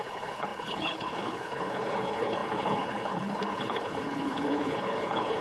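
Soccer-match ambience: a steady background of distant voices from players and spectators calling and chattering, with a few soft knocks.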